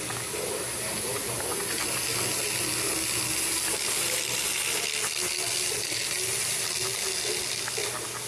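Märklin mini-club Z-scale model train running along its track, a hissing whirr of the small motor and wheels with light clicking, growing louder in the middle as the locomotive passes close by.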